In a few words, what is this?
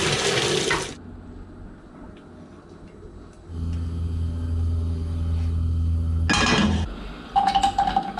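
frying pan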